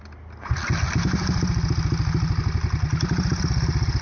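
1952 Moto Guzzi Airone Sport's 250cc horizontal single-cylinder four-stroke engine being kick-started: it catches a little under a second in and settles straight into a steady idle with a rapid, even beat.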